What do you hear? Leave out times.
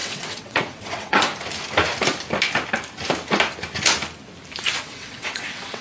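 Plastic bags and packets crinkling and rustling in irregular short crackles as someone rummages through them by hand, looking for cashews.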